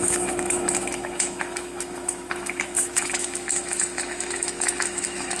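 Pot of crab and vegetable soup simmering on a gas stove, with irregular small pops and crackles of bubbling over a steady low hum.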